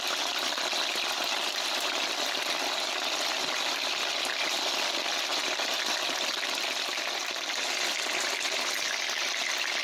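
Chicken breast pieces sizzling and crackling in hot oil in a wok while being turned with tongs. The sizzle is steady, then gets quieter about ten seconds in.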